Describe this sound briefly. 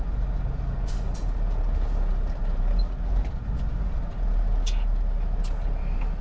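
Semi-truck's diesel engine running steadily under load with road noise, heard inside the cab while driving. The truck is hauling a flatbed of heavy roofing shingles.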